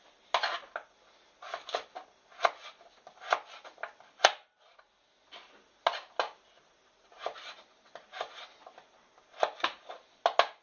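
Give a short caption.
Kitchen knife cutting a carrot into sticks on a plastic cutting board.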